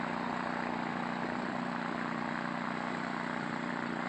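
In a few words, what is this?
ATV engine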